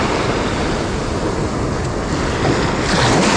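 Surf washing in on a shallow sandy shore, with wind buffeting the microphone. A wave surges in at the start and another about three seconds in.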